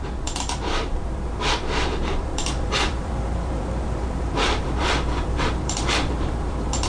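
Irregular clicks and taps from computer mouse and keyboard use, about a dozen over several seconds, over a steady low hum.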